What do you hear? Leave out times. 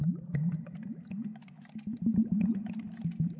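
Water gurgling and bubbling close to the microphone, a churning low burble dotted with many quick pops and plops.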